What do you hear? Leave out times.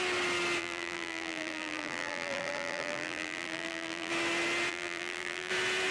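Racing sportbike engine running hard at high revs.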